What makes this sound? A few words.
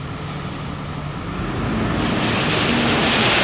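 tow truck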